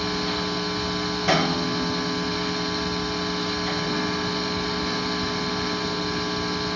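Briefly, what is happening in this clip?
Steady electrical hum and buzz from a guitar amplifier with an electric guitar plugged in but not being played.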